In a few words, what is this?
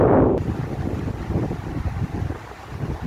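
storm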